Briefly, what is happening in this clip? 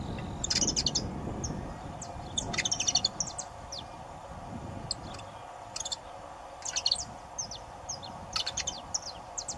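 Saffron finch singing.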